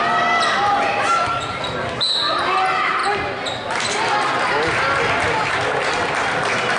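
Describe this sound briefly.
Basketball game in a gym: a ball bouncing on the hardwood court, with indistinct voices of spectators and players in the hall throughout.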